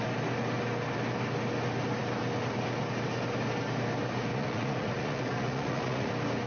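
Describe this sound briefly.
Mini rice mill machinery running steadily.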